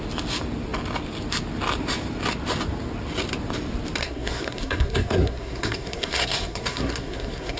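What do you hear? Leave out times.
Paper wrapping being torn open and crumpled by hand, in scattered rustles and short rips.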